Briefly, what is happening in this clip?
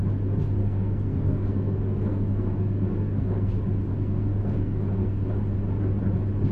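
Inside a moving passenger train's vestibule: the steady rumble of the wheels and running gear on the rails, with a low hum and occasional light clicks and rattles.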